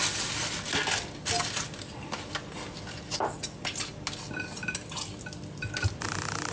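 Dishes and cutlery being handled on a kitchen counter: scattered knocks and clicks, with a few short ringing clinks. About two-thirds of the way in, a steady hiss starts and carries on.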